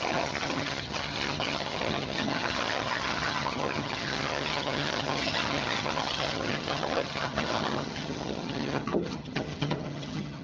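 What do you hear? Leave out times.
A cardboard-boxed painting dragged across a polished concrete floor: a continuous rough scraping and scuffing with uneven surges and a couple of brief dips.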